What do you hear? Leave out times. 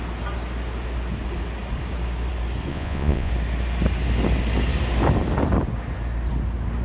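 City street traffic heard from a moving bicycle: cars and trucks running and passing, over a steady low rumble.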